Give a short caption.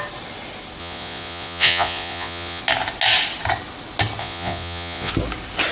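Scattered sharp metallic clicks, clinks and knocks as a Ruko 500 lock cylinder is unscrewed from a lockpicking vise and handled.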